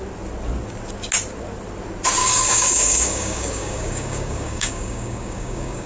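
Plastic earbud charging case handled: a sharp click about a second in as its lid snaps shut, a burst of hiss lasting about a second, then a second, lighter click near four and a half seconds in, over a low steady rumble.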